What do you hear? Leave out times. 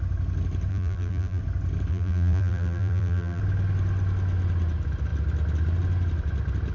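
ATV engine running under way, a steady low rumble that shifts in pitch and level several times as the throttle changes.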